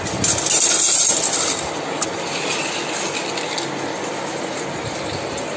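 A plastic tub of water scraping across a wooden tabletop for about a second, starting half a second in, followed by a single light click. A steady background hiss runs underneath.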